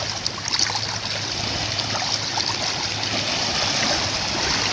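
Small waves washing through shallow sea water at a pebble beach: a steady rush of water with a few faint splashes.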